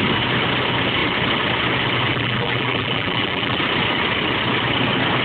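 Renault Premium 420 truck's diesel engine idling with a steady, even hum.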